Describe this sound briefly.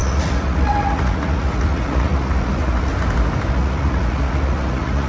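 Steady low rumble of a ferry's engines and hull vibration, heard inside the passenger decks while the ship is under way.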